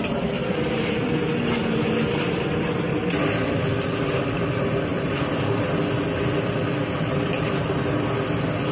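Chicken and potato curry sizzling in a steel kadhai on a portable gas stove, a steady hiss, with a few sharp clinks now and then as a steel spatula stirs it against the pan.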